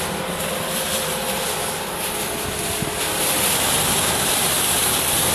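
Faber chimney kitchen hood's extractor fan running, a steady rush of air at its rear exhaust outlet with a strong hiss, growing louder about three and a half seconds in.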